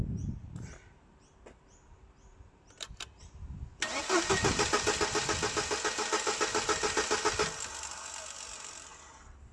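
1999 Mercedes-Benz C180 (W202) four-cylinder petrol engine cranked on the starter about three and a half seconds in, turning over in an even pulse of about five to six beats a second for nearly four seconds, then dying away without running. This is the crank-no-start fault still there after a new crankshaft position sensor has been fitted and code P0335 cleared.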